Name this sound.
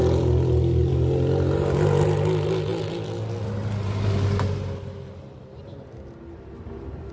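race car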